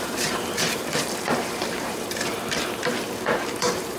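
Spoon stirring broccoli and instant rice in a saucepan of hot, steaming water, with a handful of sharp clicks of the spoon against the pan over a faint steady hiss.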